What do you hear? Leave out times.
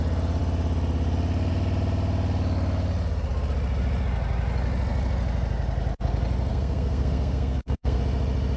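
Touring motorcycle's V-twin engine running at low speed through a U-turn.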